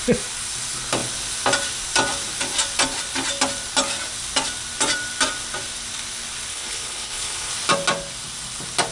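Chopped steak sizzling on a Blackstone 22-inch griddle's steel flat top while metal blades chop and scrape through it, the blades clacking sharply and irregularly against the griddle, with a lull of about two seconds about two-thirds through.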